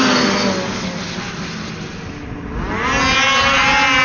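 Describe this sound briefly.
Racing snowmobiles running at full throttle down a drag strip in three runs.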